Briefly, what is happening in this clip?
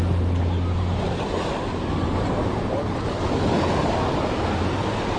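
Small waves washing up onto a sandy beach.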